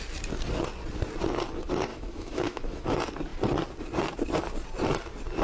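Shaved ice being crunched and chewed in the mouth: a quick series of crisp crunches, about two a second.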